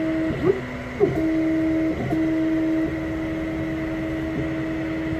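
Longer Ray5 10 W laser engraver's stepper motors whining at a steady pitch as the laser head travels along the gantry while engraving wood, the pitch jumping in a few short sweeps as the head speeds up, slows and changes move. A faint steady high tone runs underneath.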